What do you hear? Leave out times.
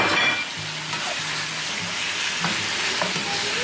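Raw pork rib pieces sizzling in hot oil in a nonstick wok as they start to brown, with the odd scrape and knock of the utensil turning them.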